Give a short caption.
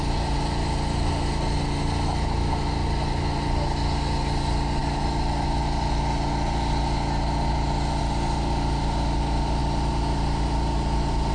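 Steady mechanical hum of running machinery, unchanging throughout, with a constant mid-pitched tone over a low drone.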